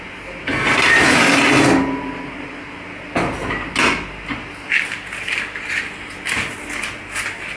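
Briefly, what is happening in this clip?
Pots and cookware handled on a gas stove.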